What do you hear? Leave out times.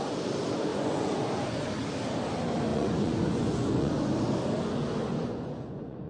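Twin MiG-21 jet engines of the Big Wind fire-fighting vehicle running at high power, a continuous rush of jet noise.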